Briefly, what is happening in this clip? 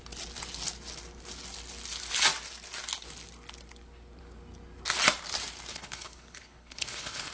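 Disposable plastic gloves crinkling and rustling as hands press and spread rice over dried laver sheets for kimbap and lay cheese slices on top.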